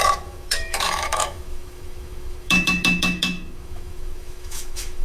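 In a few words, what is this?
spoon and pot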